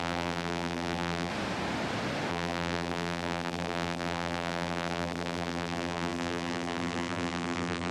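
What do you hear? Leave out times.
Gullfoss, a large two-tiered waterfall, pouring steadily: a loud, even rush of falling water that does not let up.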